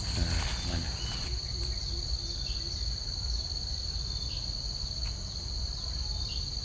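Steady, high-pitched drone of insects chirring in the trees, over a low rumble.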